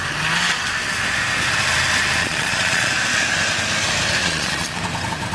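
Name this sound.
snowmobile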